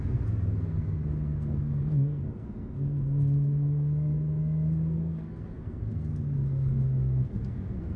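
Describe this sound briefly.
Hyundai Tiburon's 2.7-litre V6 on its stock exhaust, heard inside the cabin while driving on a winding road.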